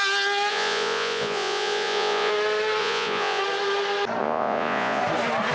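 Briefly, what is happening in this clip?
Hill-climb race car engines at full throttle, the note climbing in steps as the drivers shift up and dropping away as they brake and change down for the hairpin. An open sports prototype and a closed racing car take turns.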